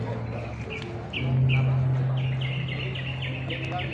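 A bird calling in a series of short, quick chirps. They start sparse about a second in and then come about five a second. A steady low hum runs underneath.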